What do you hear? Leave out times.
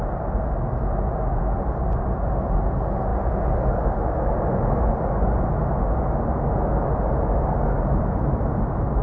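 Steady highway driving noise, mostly tyres on the road and wind, from a car running alongside a semi-truck and trailer at speed; no distinct engine note stands out.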